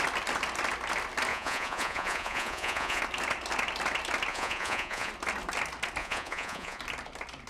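Audience applauding: many people clapping together, dense and loud, then dying away about seven and a half seconds in.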